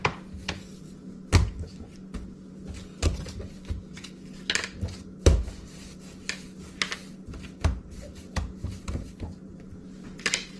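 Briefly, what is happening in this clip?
Hands rolling a log of pandesal dough on a silicone pastry mat.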